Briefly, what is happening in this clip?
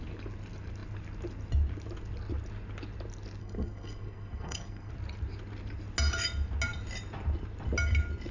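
Fork and cutlery clicking and scraping on china plates while eating, with a few sharp, ringing clinks of crockery.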